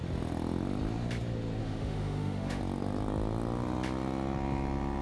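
The engine of a 1964 Jiger 152 amphibious six-wheel ATV running while it drives through river water, its pitch rising and falling slightly. A sharp click recurs about every second and a third.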